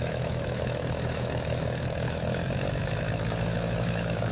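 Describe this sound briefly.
Supermarine Spitfire FR Mk.XVIIIe's Rolls-Royce Griffon V12 engine running at low power as the fighter taxis, propeller turning, a steady low engine note.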